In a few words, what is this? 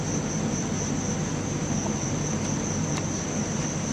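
cricket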